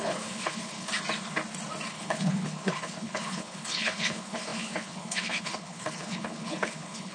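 Steel spoon stirring a wet curry in a steel kadai, with irregular clicks and scrapes of the spoon against the pan and a light sizzle of the gravy, over a steady low hum. The sound drops out briefly near the end.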